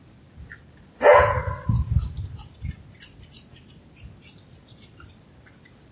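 A raccoon eating popcorn on a wooden table: faint crunching ticks of chewing. About a second in comes a single short, sharp animal call, the loudest sound, followed by a few dull thumps on the wood.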